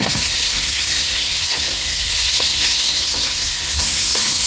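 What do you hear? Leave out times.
Chopped onions and the white part of green onions sizzling as they are sautéed in butter and oil in a pan, stirred with a utensil that clacks and scrapes now and then.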